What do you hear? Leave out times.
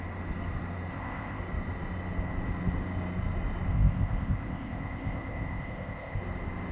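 ÖBB Railjet Xpress electric train running with a steady hum and a steady high whine.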